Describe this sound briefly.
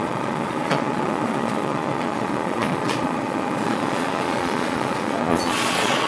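Steady hum inside a Düsseldorf Stadtbahn light-rail car standing at a stop.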